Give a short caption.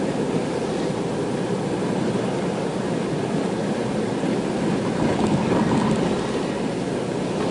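Steady road and engine noise heard from inside a car cruising along a highway.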